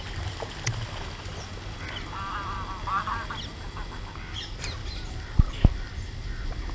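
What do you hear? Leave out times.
Waterfowl calling.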